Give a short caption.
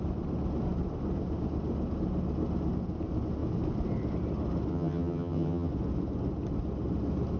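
GAZ M-20 Pobeda driving at steady speed, heard from inside the car: a dense, even road and drivetrain drone with several steady low hums. It is the rear axle's cyclic, speed-linked noise, which persists even when coasting.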